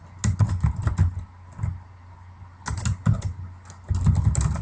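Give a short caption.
Computer keyboard typing.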